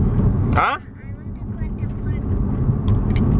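Steady low rumble of a car's road and engine noise inside the cabin while driving, with a brief vocal sound about half a second in.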